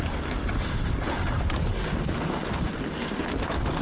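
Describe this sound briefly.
Mountain bike being ridden along a dirt trail: a steady low rumble of tyres and moving air, with scattered small knocks and rattles from the bike.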